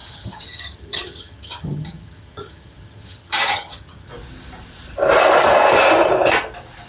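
Silicone spatula stirring cream sauce in a stainless steel pot, with light knocks and scrapes against the pot. A sharper knock comes about halfway through, then a louder scraping stretch of about a second and a half.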